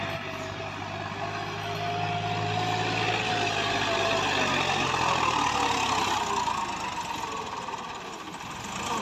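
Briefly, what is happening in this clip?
Massey Ferguson 260 Turbo tractor's diesel engine labouring under heavy load as it hauls a loaded sand trolley up a slope, puffing black smoke.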